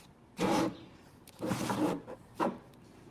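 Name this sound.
handling noise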